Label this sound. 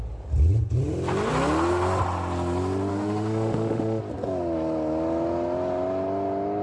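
car engine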